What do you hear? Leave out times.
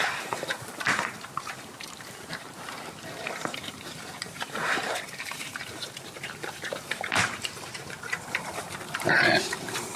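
Pigs grunting and snuffling as they root in the dirt, with short sharp knocks scattered throughout.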